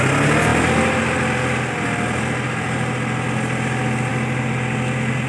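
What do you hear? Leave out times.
Powertrac Euro 45 Plus tractor's diesel engine running hard under load while stuck in deep mud.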